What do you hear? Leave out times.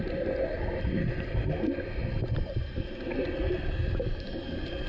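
Muffled sound of the sea heard through an underwater camera: gurgling and bubbling water, with a steady hum of boat motors carried through the water.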